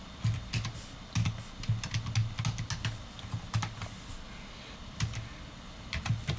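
Typing on a computer keyboard: a quick, irregular run of keystroke clicks as text is entered, with brief pauses between bursts.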